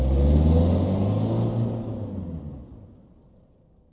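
A car engine passing by: it swells to a peak about a second in, then fades away over the next two and a half seconds, its pitch falling slightly as it goes.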